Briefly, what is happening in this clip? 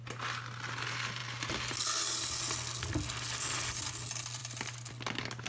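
Raw rice scooped with a plastic measuring cup and poured into a rice cooker's inner pot: the dry grains hiss and rattle in several pours, with two sharp knocks of the cup against the pot.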